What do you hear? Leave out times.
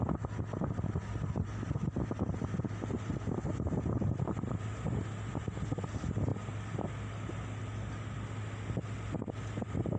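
A boat's engine running with a steady low drone while wind buffets the microphone.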